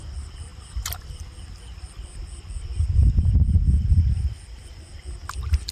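Insects chirping steadily in a high, pulsing trill, over a low rumble on the phone's microphone that swells in the middle. A few small splashes of shallow water near the end.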